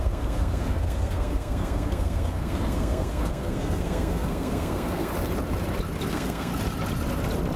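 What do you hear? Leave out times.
Claas Matador Gigant combine harvester running while harvesting mustard: a loud, steady low rumble from the engine and threshing machinery, with a rattle over it.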